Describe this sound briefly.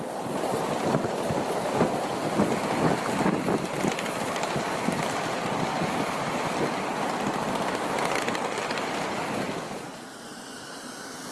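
Ridable miniature live-steam train rolling past, its loaded passenger cars' small steel wheels clattering over the rail joints in quick clicks.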